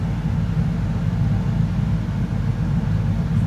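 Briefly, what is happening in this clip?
Steady low background rumble throughout.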